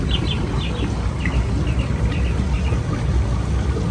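Koi pond water: a steady wash of trickling, bubbling water with a scatter of short high chirps in small groups.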